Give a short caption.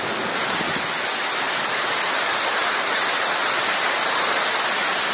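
Heavy downpour of rain pouring down and splashing on a concrete floor, a steady hiss of falling water.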